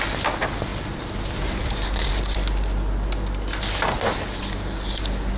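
Sheets of paper being handled and moved on a desk: a scattering of soft rustles and light taps, over a steady low hum.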